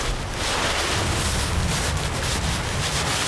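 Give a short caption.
Wind and flowing river water.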